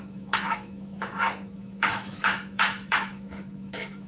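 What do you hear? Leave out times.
Knife cutting avocado on a plastic cutting board.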